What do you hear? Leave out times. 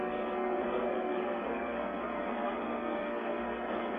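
Steady band-limited hiss with faint steady hum tones: receiver noise on an amateur-television downlink that has lost its signal.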